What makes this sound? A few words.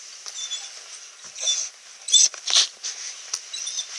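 dog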